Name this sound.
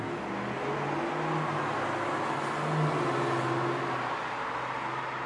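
vehicle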